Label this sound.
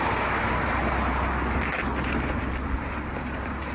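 car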